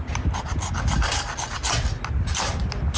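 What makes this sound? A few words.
scraping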